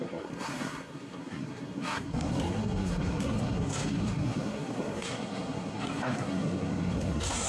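Construction-site sounds: scattered knocks and scrapes of hand work, then a steady low engine hum from about two seconds in. Near the end a Volvo backhoe loader's diesel engine is heard running.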